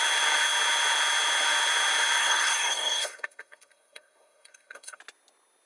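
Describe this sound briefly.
Metal lathe turning a steel rod: a steady cutting noise with a constant high whine as the tool smooths the bar, which the machinist takes as the sound of really bad quality steel.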